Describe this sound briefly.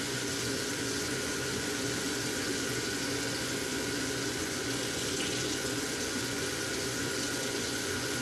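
Steady rushing noise with a few faint steady tones running through it, unchanging throughout.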